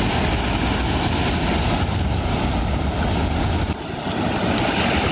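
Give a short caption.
Ocean surf washing on the beach, with wind blowing on the microphone, steady throughout.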